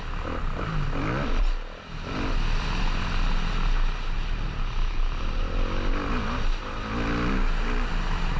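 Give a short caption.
Kawasaki motocross bike's engine revving up and down repeatedly as it is ridden hard around the track, heard onboard with steady wind rush on the microphone.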